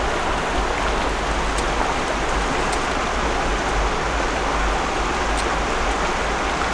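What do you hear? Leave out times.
Steady rush of a small mountain creek.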